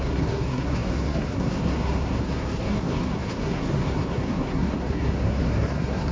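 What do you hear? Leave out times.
Claas Matador Gigant combine harvester running with its threshing gear engaged: the six-cylinder diesel engine and the turning threshing drum, belt pulleys and straw walkers make a steady mechanical running noise. This is a test run after the machine's reassembly before harvest.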